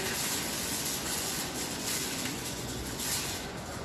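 Rustling and handling noise close to the microphone, with several brief scratchy surges, over a steady low background rumble.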